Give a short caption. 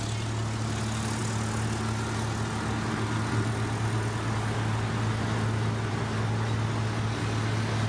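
Heavy diesel engines of a dump truck and a paving machine running with a steady deep hum.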